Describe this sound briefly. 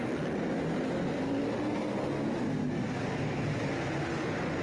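A pack of flat-track racing motorcycles running hard on a tight indoor short track, engines revving up and down continuously, with individual bikes passing close in clear rising and falling sweeps in pitch.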